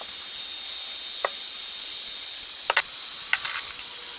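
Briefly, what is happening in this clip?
Masking tape being pressed onto and trimmed off cast-iron vice parts by hand: faint rustling and scratching with scattered sharp clicks and taps as the parts are handled on a wooden bench.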